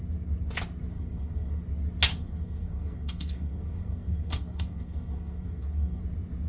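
Small metal parts of a baitcasting reel clicking and clinking as they are handled and set down: about seven separate clicks, the sharpest about two seconds in, over a steady low hum.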